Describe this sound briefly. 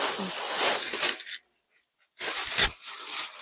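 White plastic drawstring trash bag rustling and crinkling in irregular short bursts as clothes are stuffed into it and it is drawn closed by its drawstrings.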